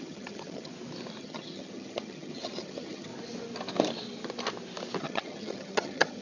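Clear plastic toy packaging handled and turned over in the hands: faint scattered taps and crinkles, with a sharper click about four seconds in and two more near the end.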